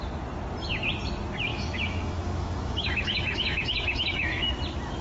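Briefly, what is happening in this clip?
Songbirds singing in the early-morning dawn chorus.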